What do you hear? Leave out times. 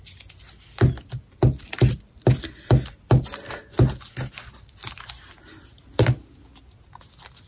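Paper handling at a craft table: paper rustling and being pressed down.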